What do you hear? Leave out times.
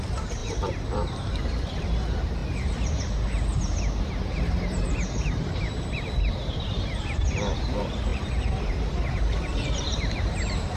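Goslings and mallard ducklings peeping: many short, high, falling peeps repeated throughout, over a steady low rumble.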